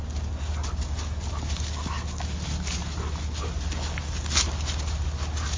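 Two dogs playing tug-of-war with a rope toy: paws scuffling and thudding on dry grass, with scattered soft clicks and one sharper knock about four and a half seconds in, over a steady low rumble.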